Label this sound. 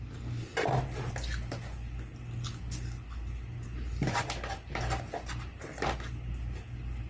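food wrapper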